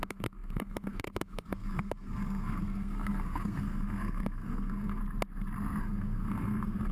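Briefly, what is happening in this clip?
Ride noise from an action camera on a mountain bike in heavy rain.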